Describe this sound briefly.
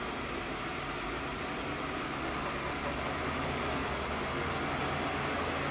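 Diesel engines of a tipping dump truck and a crawler bulldozer running together under load. It is a steady, loud mechanical rumble whose pitch wavers slightly.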